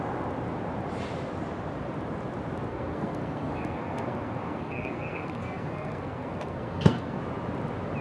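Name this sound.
traffic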